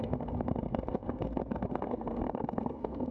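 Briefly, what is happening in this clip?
Bicycle rolling fast over a rough dirt-and-grass trail, picked up by a camera clamped to the handlebars: a continuous rumble of tyres on the ground, with rapid rattling and knocking of the bike and camera mount over the bumps.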